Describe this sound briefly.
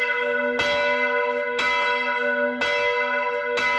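Church tower bell swung by a hand-pulled rope, its clapper striking over and over in a steady rhythm, each stroke ringing on into the next.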